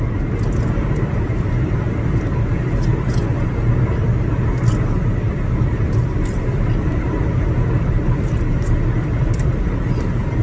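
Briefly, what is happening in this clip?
Steady low rumble of road and engine noise, heard from inside the cabin of a moving car.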